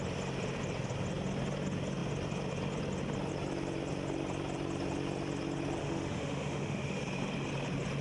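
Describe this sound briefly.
AH-64 Apache attack helicopter running, with the whine of its twin turboshaft engines and the noise of its rotor.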